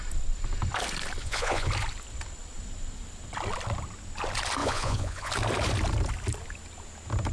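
Hooked largemouth bass splashing at the surface beside a kayak as it is reeled in: several short splashes over a few seconds.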